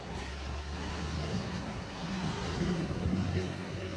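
A motor vehicle engine running at low revs, a steady low hum that grows somewhat louder through the middle.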